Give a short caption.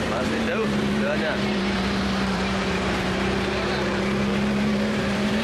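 Crowd voices and chatter in a street.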